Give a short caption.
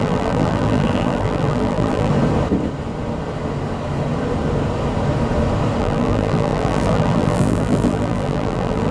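GO Transit commuter train running, heard from inside the passenger coach.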